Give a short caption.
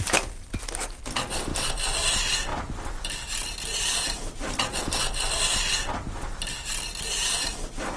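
Footsteps and shuffling through burnt rubble and ash, with debris crunching, scraping and clinking underfoot.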